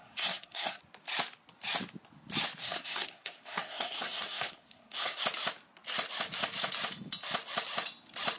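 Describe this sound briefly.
Airsoft SCAR-H replica firing full-auto.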